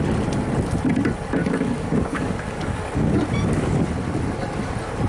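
Wind buffeting the microphone on an open fishing boat at sea, a low rumbling noise, with a few faint knocks as the crew haul the trawl net and its rope in by hand.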